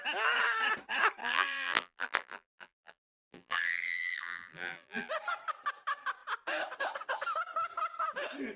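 People screaming in fright, mixed with laughter. A run of sharp clicks or knocks comes about two seconds in, and a high held shriek follows shortly after.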